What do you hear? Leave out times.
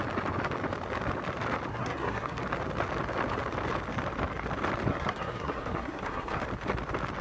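Steady rushing noise on the open deck of a passenger ferry: wind on the microphone over the ship's running noise.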